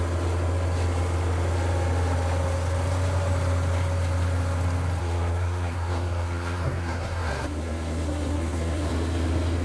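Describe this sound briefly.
Diesel engine of a tracked snow groomer running steadily as the machine pushes snow with its front blade, its pitch drifting slightly up and down.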